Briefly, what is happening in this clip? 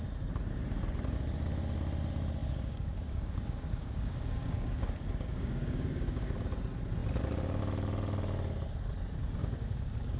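2022 Indian Chief Dark Horse's Thunderstroke 116 V-twin running as the bike rides along with a group of motorcycles, under a heavy steady rumble.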